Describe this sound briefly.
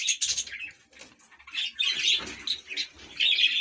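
Small caged parrots, budgerigars among them, chirping and chattering in repeated bursts of short high calls.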